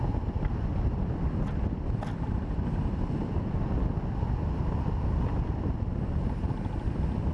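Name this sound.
wind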